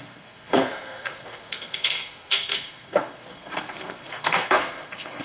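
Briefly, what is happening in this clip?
Metal clanks, knocks and rattles as an A/C compressor on its mounting bracket is worked loose and lifted out of an engine bay.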